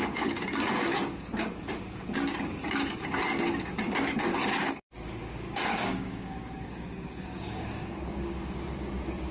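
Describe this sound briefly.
Hydraulic excavator with a log grapple loading rubberwood logs onto a truck: the diesel engine runs steadily beneath repeated irregular wooden knocks and clunks as logs are gripped and dropped onto the load.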